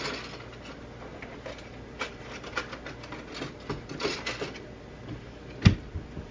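Kitchen handling while tomato paste is spooned out of its can: scattered light clicks, clinks and scrapes of a spoon against the can, and one heavy thud on the counter about five and a half seconds in.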